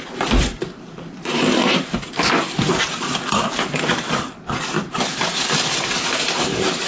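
Cardboard box being opened by hand: packing tape torn and flaps pulled apart with sharp scrapes and knocks, then a denser rustle of hands digging into foam packing peanuts.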